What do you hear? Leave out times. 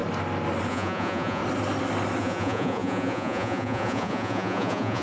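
Heavy diesel machinery in a scrapyard, an excavator and a wheel loader, running steadily with a low drone. Scattered metallic clanks come from scrap being handled.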